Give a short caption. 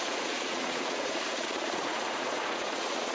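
Sikorsky VH-60 'Whitetop' Black Hawk helicopter flying low overhead, its rotor and twin turbine engines making a loud, steady noise.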